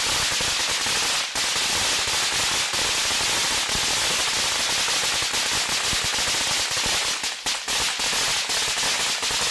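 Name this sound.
firework fountain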